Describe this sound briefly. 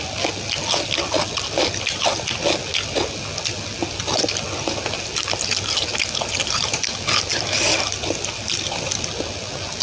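A person eating rice and paneer masala curry by hand: chewing with many short, sharp, wet mouth clicks, and crunching as raw cucumber slices are bitten between mouthfuls.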